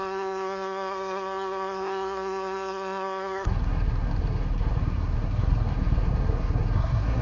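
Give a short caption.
A steady buzzing drone.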